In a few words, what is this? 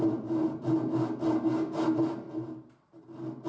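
hand saw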